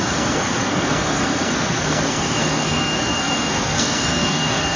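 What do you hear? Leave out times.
Hypertherm HT2000 200-amp plasma torch on a Whitney 3700-ATC punch/plasma combo cutting metal plate.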